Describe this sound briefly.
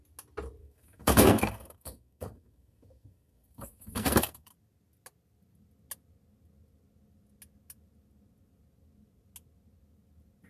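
Refrigerator door being handled: clinking and rattling from jars and bottles in the door shelf.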